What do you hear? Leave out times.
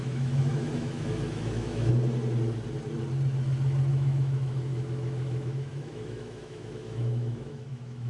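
Hyundai Genesis Coupe 3.8's V6 engine running while the car is driven slowly on the driveway.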